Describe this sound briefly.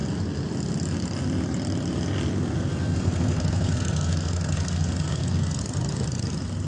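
A procession of cruiser motorcycles riding past one after another, their engines running loud and low.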